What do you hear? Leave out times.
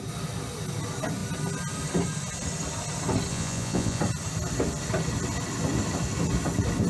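Miniature steam locomotive heard from the footplate.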